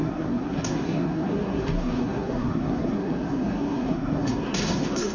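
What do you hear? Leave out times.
Steady low hum of several even tones.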